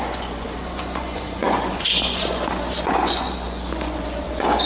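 Tennis ball being struck by rackets and bouncing on an outdoor hard court during a rally: sharp pops about every second and a half, with short high squeaks of shoes on the court between them.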